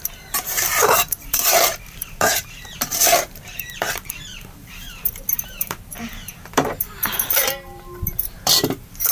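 A spatula scraping and clinking irregularly against an aluminium kadai while stirring a watery vegetable curry. A metal lid is set on the pan near the end.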